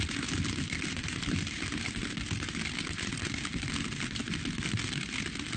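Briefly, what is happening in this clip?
Rain falling steadily, heard as a dense, irregular pattering of drops ticking on a hard surface, with no let-up.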